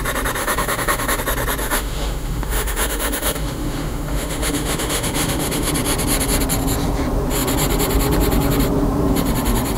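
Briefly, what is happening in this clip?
Brown Faber-Castell Polychromos coloured pencil scratching across the page in short shading strokes, broken by several brief pauses where the pencil lifts.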